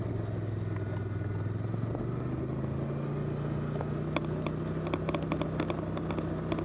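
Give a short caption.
Snowmobile engine running at low trail speed, its pitch slowly rising and falling with the throttle, over a constant rattling clatter.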